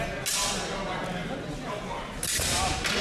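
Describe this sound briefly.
A few sharp knocks.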